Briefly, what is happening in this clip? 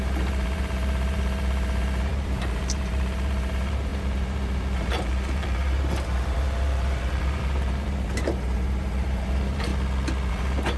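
Takeuchi TB180FR compact excavator's diesel engine running steadily, with occasional short clanks.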